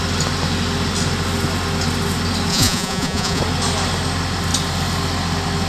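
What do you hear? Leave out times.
XCMG QY100K truck crane's diesel engine running steadily with a roof frame hanging from its hook. Scattered light clicks and clanks sound over it.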